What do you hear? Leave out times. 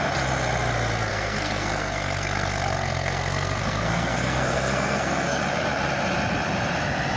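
Swaraj 843 XM tractor's three-cylinder diesel engine running hard under load as it hauls a sand-laden trolley up out of a pit.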